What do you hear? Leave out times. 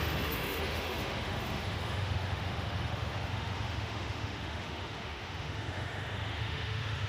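Diesel truck engines droning as the trucks pull up a steep bend, mixed with passing road traffic.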